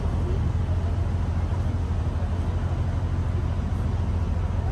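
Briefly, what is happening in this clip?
Tour boat's engine running steadily, a low drone with a constant rushing noise over it.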